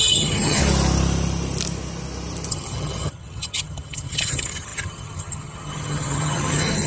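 Two motor vehicles passing on the road, each swelling and fading over a few seconds, one about half a second in and one near the end. Underneath are the rustle and light clinks of a cast net's lead-weighted chain being shaken out onto asphalt, with a brief loud clatter right at the start.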